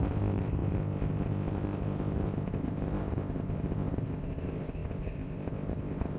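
Wind rushing over the microphone of a small RC plane in flight, with the plane's motor and propeller droning steadily underneath.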